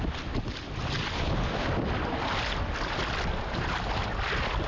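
Seawater sloshing and splashing around a camera held at the surface of shallow sea water, with wind buffeting the microphone in a steady low rumble.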